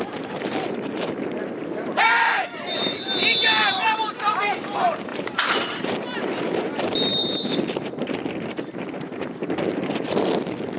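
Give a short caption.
Outdoor youth football match: players and coaches shouting in short calls.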